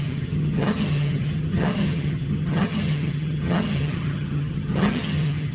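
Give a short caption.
Racing motorcycle engine revved over and over.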